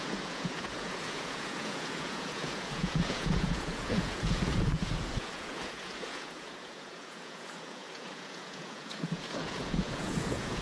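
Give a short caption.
Whitewater rapids rushing loudly around a kayak, a steady river noise with low buffeting on the camera microphone at times.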